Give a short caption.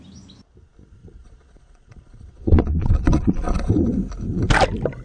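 Steady outdoor background with a bird chirp.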